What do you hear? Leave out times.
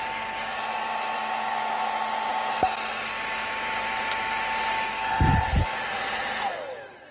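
Remington Power Dry 2000 hair dryer switched on, its motor spinning up to a steady high whine over rushing air.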